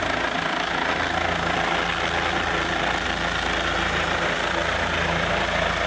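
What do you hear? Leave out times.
Air ambulance helicopter approaching and descending to land, its rotor and engine running steadily throughout.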